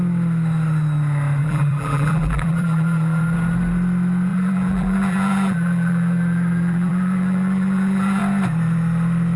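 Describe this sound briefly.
Onboard sound of a Skip Barber single-seater race car's engine running hard at high revs, over wind and road rush.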